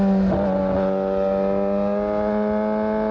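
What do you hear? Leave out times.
Yamaha YZF-R6 inline-four sport bike engine through an Akrapovic short end can, running hard under a rider: its pitch sinks and climbs slowly, with a few brief breaks where the note drops at shifts or throttle changes.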